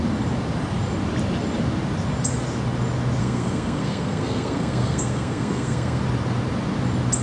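Outdoor pond ambience: a low, steady hum that fades in and out, with a few brief high bird chirps about three times.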